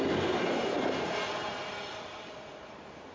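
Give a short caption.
A freight train of loaded autoracks and other cars rolling over the rails.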